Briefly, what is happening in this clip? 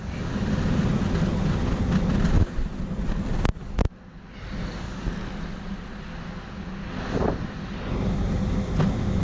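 Wind rumbling on the microphone in the open air over the sea.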